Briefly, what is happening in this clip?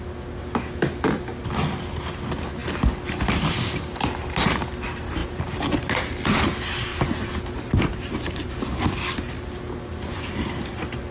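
A cardboard shipping box being opened and unpacked by hand: packing tape tearing, flaps and smaller boxes knocking and scraping, and plastic packaging crinkling.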